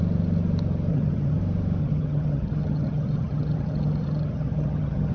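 A car running, a steady low rumble with no change in pitch.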